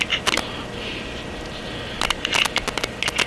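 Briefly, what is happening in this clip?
A Goldenrod pump oil can being pumped: two quick runs of light, sharp clicks.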